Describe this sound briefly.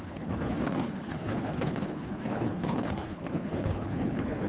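Aerial fireworks display.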